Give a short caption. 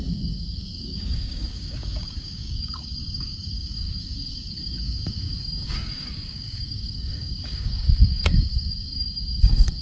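Insects in mangrove trees keeping up a steady, high-pitched drone, with a low rumble of wind or handling underneath and a few short thumps and clicks.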